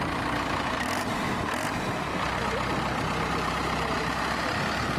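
Turbocharged Cummins diesel engine swapped into a Mazda Miata, idling steadily.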